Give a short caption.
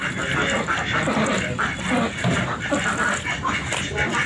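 Bare hand squelching and slapping a chunk of beef as it works a thick, wet spice marinade into the meat in a metal pot.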